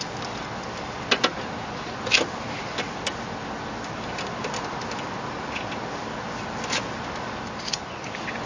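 Light metallic clinks and taps at irregular moments from a new A/C hose assembly's metal fittings being handled and fitted into an engine bay, the loudest about two and a half seconds in, over a steady background hiss.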